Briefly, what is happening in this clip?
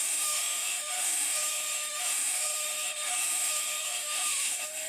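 Small variable-speed electric motor of a homemade slow turner running turned up to speed.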